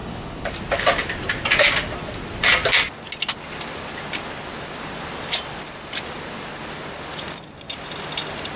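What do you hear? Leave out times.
Metallic clinking and rattling as a bicycle's rear wheel is handled and fitted back into the frame, the axle and hub parts knocking against the metal frame.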